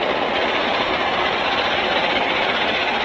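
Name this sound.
train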